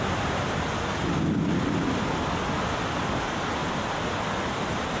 Evening thunder shower in my neighborhood.